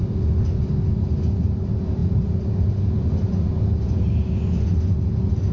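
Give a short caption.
Rail passenger car running, heard from inside the car: a steady low rumble with a steady hum under it.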